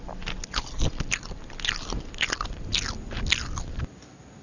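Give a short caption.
Close-miked eating: irregular biting, crunching and chewing, with crisp crunches as raw onion is bitten.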